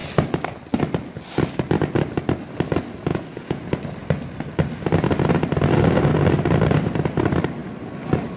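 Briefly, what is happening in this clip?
Consumer fireworks going off all around.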